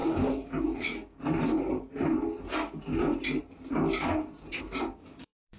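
A full metal beer cask being rolled and rocked about on a cellar floor, rumbling in repeated surges; it is being roused to bring the settled yeast back into suspension for secondary conditioning. The sound stops abruptly near the end.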